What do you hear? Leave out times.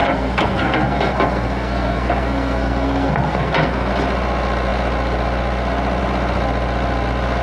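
Kobelco crawler excavator's diesel engine running steadily as it digs soil.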